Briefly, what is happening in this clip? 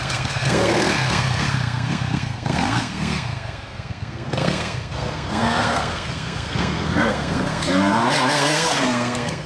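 Off-road dirt bike engine revving hard on and off the throttle, its pitch repeatedly rising and falling as it is ridden over uneven ground.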